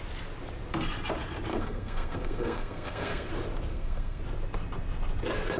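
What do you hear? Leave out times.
Hands handling the pieces of an architectural scale model: small taps, scrapes and clicks of card and foam.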